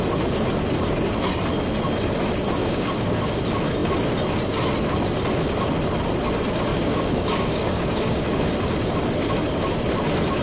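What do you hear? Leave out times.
A 1925 La Meuse steam locomotive heard from its cab while running: a steady hiss of steam over the running noise of the train on the track, with a few faint clicks now and then.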